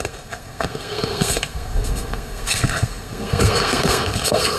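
A small paper card being handled and turned over in the hands: faint rustling of paper with a few short crisp crinkles and taps.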